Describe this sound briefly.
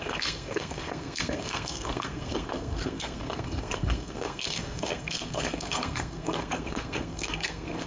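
Close-miked chewing of crunchy shredded green papaya salad and sticky rice.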